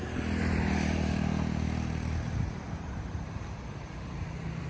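A motor vehicle's engine going by on the road, loudest about half a second in with a hiss of road noise, then dying away. A second, lower engine note comes in a little after the middle and carries on.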